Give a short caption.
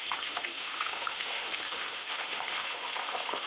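Hot cooking oil in a pot bubbling and crackling as raw potato chips are tipped in from a bowl to deep-fry.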